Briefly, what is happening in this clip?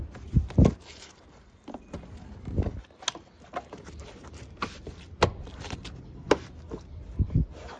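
Plastic door sill trim panel of a Toyota Innova being pressed and knocked into its clips by hand: a string of sharp, irregular clicks and taps.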